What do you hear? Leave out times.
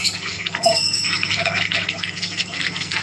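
Marinated chicken and masala frying in oil in a kadai on a low flame: faint, irregular sizzling crackles and pops over a steady low hum.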